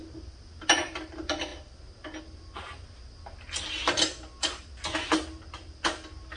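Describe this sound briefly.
Irregular metal clanks, knocks and scrapes of a steel milling vise being slid and set on the cast-iron table of a Bridgeport milling machine, with wrench clinks as it is tightened down. A steady machine-shop hum runs underneath.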